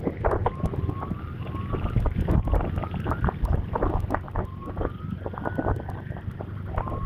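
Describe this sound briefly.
A siren wailing in slow rising and falling sweeps.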